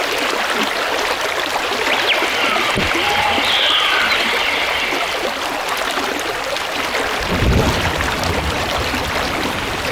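Steady outdoor background hiss, with a few faint short chirps about two to four seconds in and a brief low rumble about seven and a half seconds in.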